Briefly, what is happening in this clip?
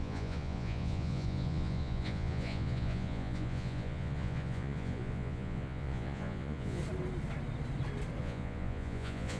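Steady low rumble with indistinct voices in the background and a few faint clicks.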